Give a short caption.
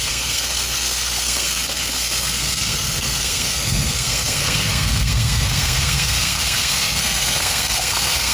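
Whole flounder deep frying in a pot of hot vegetable oil, the oil bubbling and sizzling steadily.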